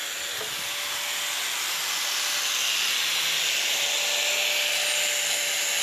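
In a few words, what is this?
angle grinder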